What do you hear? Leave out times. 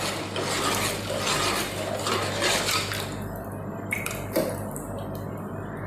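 Metal spoon stirring sugar into water in a metal pot, scraping and clinking against the bottom and sides as the sugar syrup is mixed.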